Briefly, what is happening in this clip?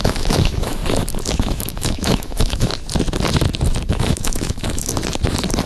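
Rubber gloves rubbing against the silicone ears of a binaural microphone, heard very close: a dense crackling, squeaky friction.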